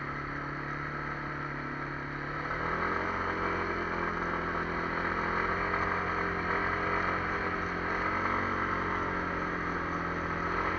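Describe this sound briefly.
Kymco MXU 300 ATV's single-cylinder engine running under way.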